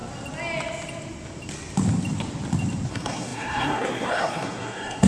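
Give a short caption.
Indistinct voices echoing in a large hall, with about six sharp thuds of thrown softballs scattered through.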